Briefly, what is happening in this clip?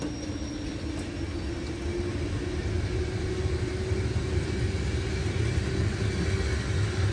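Passenger coaches of a train rolling slowly past along a platform.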